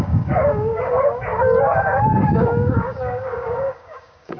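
A pack of foxhounds baying in chorus, several long, wavering howls overlapping one another, breaking off briefly near the end. Hounds giving tongue like this are running the scent of wild boar.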